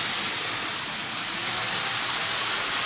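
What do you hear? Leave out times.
N-gauge model train running on the layout's track: a steady rolling hiss of small wheels on rails, with a faint motor hum that wavers up and down in pitch.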